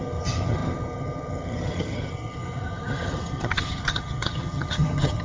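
Steady electrical hum and buzz in a small room, with a few light clicks about two-thirds of the way through and a soft low thump near the end, small handling noises of tools at the work table.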